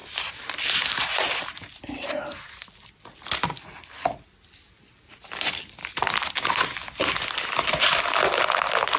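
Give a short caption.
Crinkling and rustling of thin plastic gloves and paper sachets as they are handled and tucked into the mesh pockets of a first aid kit. The sound comes in several dense, crackly bursts with short quiet gaps between them.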